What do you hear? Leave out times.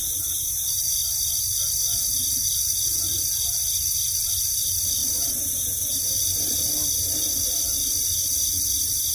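Steady high-pitched insect chorus with a fast, even trill, over a low rumble.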